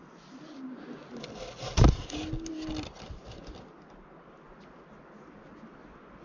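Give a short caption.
Camera handling noise: irregular rubbing, scraping and dull knocks against the microphone as the camera is moved and adjusted, with climbing rope and belay gear rustling.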